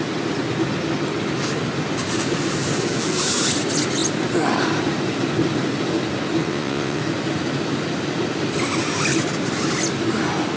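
Knife blade cutting through thick ribbed rubber belting in a few scraping strokes, about one and a half seconds in and again near the end, over a steady machinery hum.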